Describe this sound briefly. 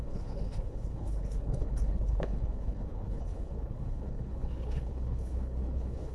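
Carving knife taking small paring cuts in basswood: faint scraping clicks over a steady low hum.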